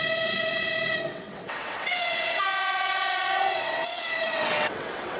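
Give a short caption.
A series of electric locomotive horn blasts spliced together with abrupt cuts, each at a different pitch, over the rush of passing trains.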